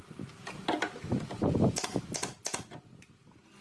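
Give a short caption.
A burst of sharp knocks and clacks as carved wooden altar parts are handled and fitted together.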